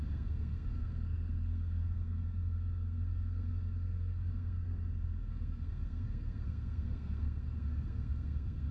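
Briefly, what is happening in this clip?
Cessna 152's four-cylinder Lycoming O-235 engine and propeller droning steadily in flight, heard inside the cockpit.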